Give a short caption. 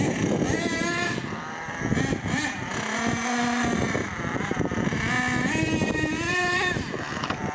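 Small two-stroke engine of an RC monster truck running hard, its pitch repeatedly rising and falling as the throttle is worked.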